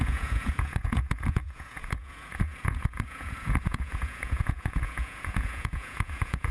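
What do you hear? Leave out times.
Arctic Cat 500 quad's engine running as it is ridden down a gravel track, heard through heavy wind buffeting on the camera microphone.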